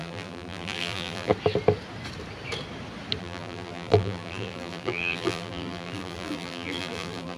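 A few sharp clicks and crackles of dry palm fronds and nest sticks shifting as heron chicks move about. The loudest comes about three and a half seconds in, with faint short high chirps now and then.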